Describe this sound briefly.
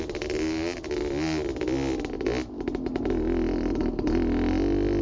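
Yamaha RS100 single-cylinder two-stroke engine revving up and down over and over as the throttle is worked on a rough dirt trail.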